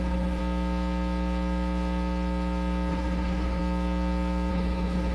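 Steady electrical mains hum with a buzzy stack of overtones, unchanging in pitch and level.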